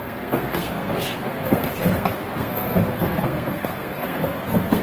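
Sparring in a boxing ring: irregular thuds of gloved punches and feet on the ring canvas, over a steady rumbling background noise.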